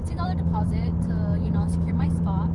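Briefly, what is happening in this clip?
A woman talking inside a moving car's cabin, over the steady low drone of the engine and road noise.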